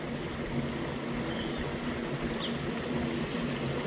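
Steady low drone of a motor or engine running, with a few short, faint high chirps over it.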